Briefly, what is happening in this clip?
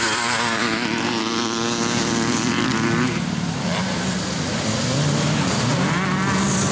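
Twin-shock motocross motorcycles racing on a dirt track, their engines revving up and falling away again and again as the bikes pass.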